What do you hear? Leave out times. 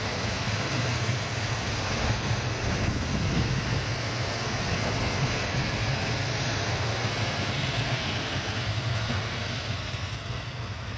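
Passenger train hauled by an electric locomotive passing close by.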